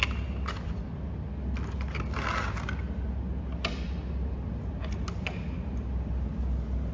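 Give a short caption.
Hands handling a black plastic snack tray and wafer pieces.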